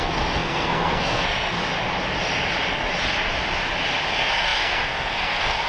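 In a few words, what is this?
jet engine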